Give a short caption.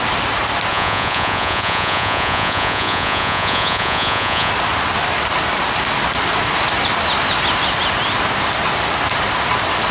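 Steady rain falling, with many scattered sharp ticks of drops landing close by.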